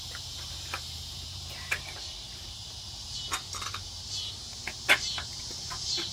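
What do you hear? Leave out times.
Cicadas ("locusts") buzzing loudly.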